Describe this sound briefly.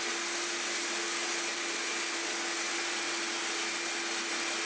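Wagner Control Pro 250M airless paint sprayer's pump motor running steadily with a constant hum while priming, pushing the water out of the system through the spray gun as paint is drawn in.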